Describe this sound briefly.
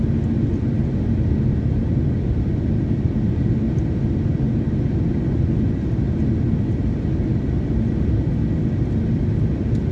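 Steady low rumble inside a moving car's cabin: tyre and engine noise while cruising on an asphalt road.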